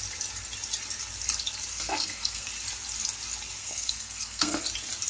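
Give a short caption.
Sweet potato sticks sizzling and crackling in hot oil in an aluminium wok, with a few knocks of metal tongs against the pan as the pieces are lifted out.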